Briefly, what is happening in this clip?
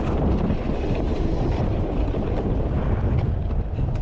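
Wind buffeting the camera microphone on an electric mountain bike riding fast downhill, a loud steady rush with tyres rolling over dirt and a few short clatters.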